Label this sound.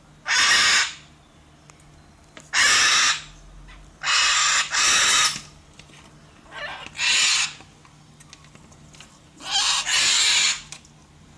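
cockatoo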